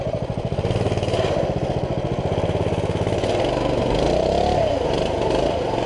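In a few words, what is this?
mini bike engine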